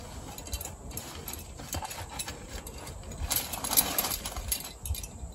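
Scattered small clinks and knocks from a lead climber's rack of metal gear and her moves on the granite, busiest from about three to four and a half seconds in.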